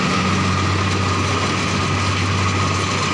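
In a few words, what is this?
combine harvester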